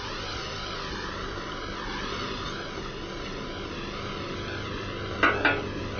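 Steady sizzling hiss from a hot pot of browned duck and veal stock as demi-glace is poured in, with a short clink of a utensil against the pot about five and a half seconds in.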